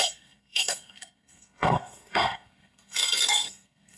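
Spoons clinking and knocking against a bowl and a plastic food container, four sharp knocks, then a short scraping stir through thick macaroni salad about three seconds in.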